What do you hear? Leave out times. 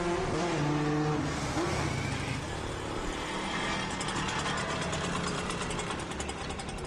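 Motorcycle engines passing one after another.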